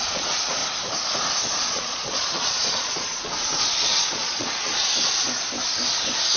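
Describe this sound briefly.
Ffestiniog Railway narrow-gauge steam locomotive approaching with a loud, steady hiss of steam.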